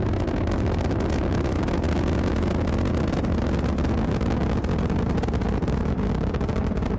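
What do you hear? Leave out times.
Roar of a rocket launch, a steady loud rumble with a hissing top, used as a ringtone.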